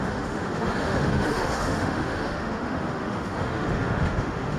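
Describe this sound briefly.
Onboard sound of a go-kart at racing speed on a polished indoor concrete track: a steady rumble of motor and road noise.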